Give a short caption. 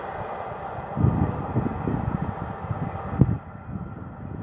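Container freight train rolling away along the track, its wheel and rail noise fading steadily.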